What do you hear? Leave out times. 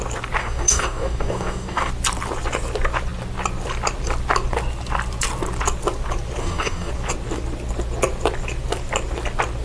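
Close-miked eating.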